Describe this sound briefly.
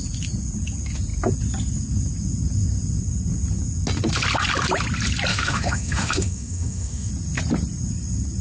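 Water trickling and splashing around a small canoe while fish are caught and a line is worked.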